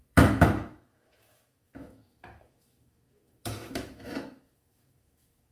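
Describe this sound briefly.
Metal slotted spatula scraping and knocking against a nonstick frying pan and ceramic plates as rice is scooped out and served.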